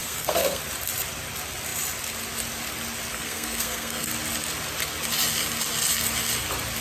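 Meat sizzling as it sears in hot oil in an uncovered stainless steel pot, a steady hiss with scattered small crackles. A single knock about half a second in.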